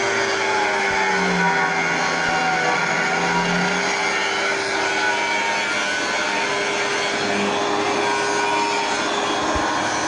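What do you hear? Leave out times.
Electric angle grinder running continuously under load, its disc grinding steel with a steady motor whine and a harsh rasp, smoothing down freshly welded metal on a tractor part.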